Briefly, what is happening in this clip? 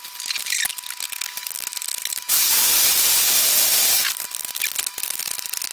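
Razor-blade scraper chipping and scratching shattered rear glass off an iPhone XS Max, a fast irregular run of small clicks and scrapes.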